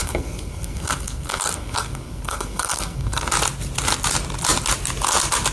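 Plastic stickerless megaminx being turned quickly by hand: irregular clacking of its faces, several clicks in quick flurries with short pauses between.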